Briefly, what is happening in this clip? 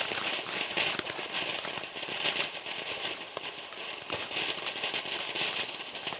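Ground firework fountain burning.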